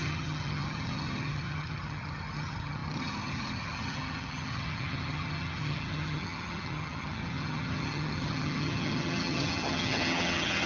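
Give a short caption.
Small dune buggy's engine running as it drives around, its pitch rising and falling with the throttle.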